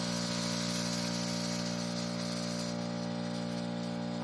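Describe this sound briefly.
Concrete block making machine running.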